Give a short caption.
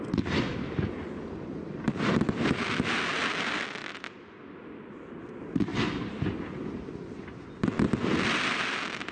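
Tropic Butterfly TB301 F3 firework going off.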